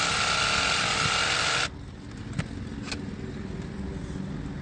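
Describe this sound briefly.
Cordless reciprocating saw cutting through a tree root in the soil.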